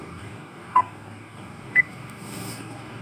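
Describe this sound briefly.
Countdown timer beeps.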